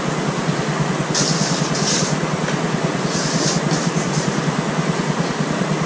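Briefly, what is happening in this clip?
Clothes and plastic bags rustling as they are handled and packed into a cardboard box, in several short bursts, over a steady low hum.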